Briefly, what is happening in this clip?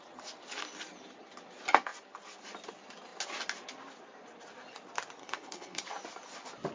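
Cardboard boxes being handled and opened by hand: flaps and cardboard rustling and scraping, with scattered sharp knocks of the boxes against a wooden table.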